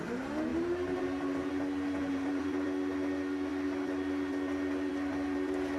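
Industrial thickness planer switched on, its motor and cutterhead spinning up with a rising whine, then running at speed with a steady hum. There is a single knock near the end.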